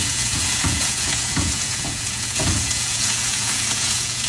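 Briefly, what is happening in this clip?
Sliced onions sizzling in avocado oil in a stainless steel sauté pan over medium-high heat: a steady frying hiss, with a spatula scraping and knocking against the pan now and then as they are stirred.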